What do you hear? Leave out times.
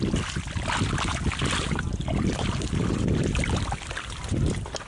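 Legs wading and treading through thick, wet mud.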